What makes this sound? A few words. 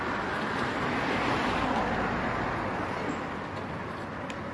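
traffic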